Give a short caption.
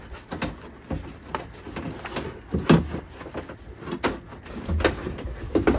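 Irregular knocks, clicks and rustling as a new window regulator assembly is fed into a 2004 Chevrolet Avalanche's door through the access hole, the metal track knocking against the door's inner panel.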